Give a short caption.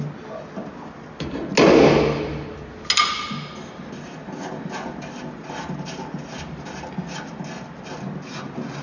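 Metal hand-tool work on the fuel line nut at the sediment bowl of a John Deere 720 diesel, as the nut is loosened.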